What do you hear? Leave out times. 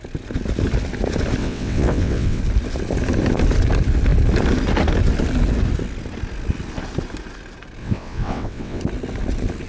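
Mountain bike riding over a rough dirt trail.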